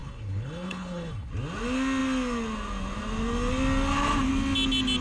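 Yamaha XJ6 inline-four motorcycle engine heard from the rider's helmet camera: its revs drop and pick up twice, then rise and hold before easing off. About four and a half seconds in, a rapid high-pitched beeping starts, about five pulses a second.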